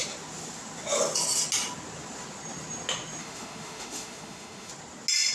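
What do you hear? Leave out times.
A metal spoon scraping rice out of a pressure cooker and knocking against a steel plate while serving: two scrapes, a small tick.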